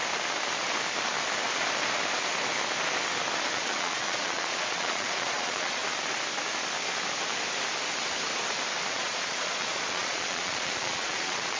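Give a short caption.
Steady rain falling on dense forest foliage: a constant, even hiss with no breaks.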